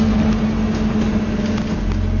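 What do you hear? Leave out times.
Scania OmniCity double-decker bus running, heard from the upper deck: a steady engine drone that rises and grows louder.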